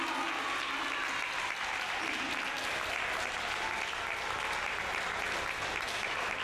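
Audience applauding, many hands clapping steadily in a hall.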